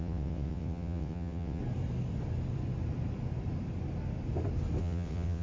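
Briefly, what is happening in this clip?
Airliner cabin noise as the plane rolls on the ground.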